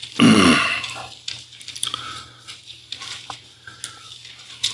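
Pages of a Bible being leafed through close to a lectern microphone: soft paper rustles and small taps. About half a second in there is one short, loud vocal sound from the man at the lectern, falling in pitch.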